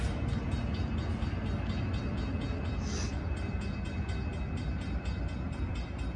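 Diesel locomotive 3517 running at low speed, a steady low rumble with an even ticking about four times a second. A short high hiss sounds a little after two and a half seconds in.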